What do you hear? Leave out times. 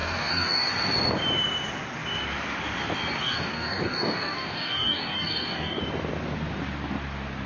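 Road traffic moving slowly through a roundabout: the low rumble of a heavy tow truck and passing cars.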